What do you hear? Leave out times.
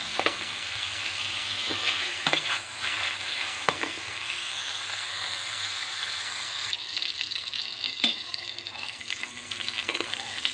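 Garlic longganisa sausage sizzling as it fries in oil in a metal pan.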